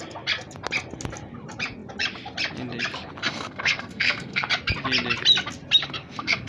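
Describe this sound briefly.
Chukar partridges calling.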